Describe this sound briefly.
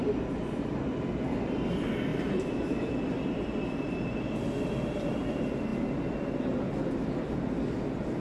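R143 subway car rumbling along the track as the train slows into a station, heard from inside the car.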